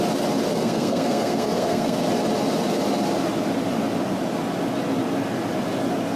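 Steady low mechanical hum with a faint hiss, easing slightly about three and a half seconds in.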